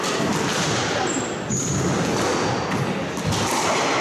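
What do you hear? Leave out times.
A squash rally.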